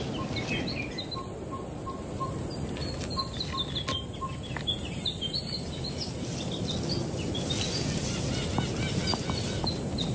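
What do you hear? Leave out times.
Forest birdsong: runs of short, high chirps from several birds over a steady background hiss.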